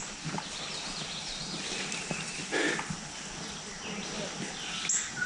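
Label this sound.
animal calls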